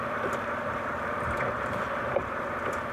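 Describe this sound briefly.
Steady road and engine noise of a moving car, heard from inside the cabin: an even hum with a few held tones.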